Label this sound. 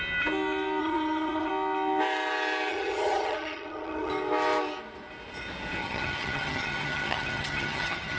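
train horn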